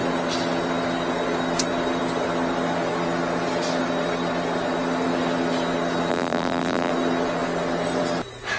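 Nissan Rogue HVAC blower motor with its squirrel-cage fan, run outside the car on clip leads for a test: a steady whirring hum with rushing air that starts at once and cuts off abruptly near the end.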